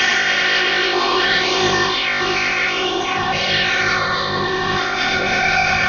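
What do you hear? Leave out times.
Radio-control model airplane's motor and propeller at full throttle after a hand launch: a steady high-pitched whine with many overtones.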